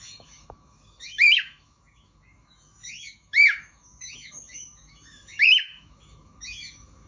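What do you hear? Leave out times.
Cockatiel calling.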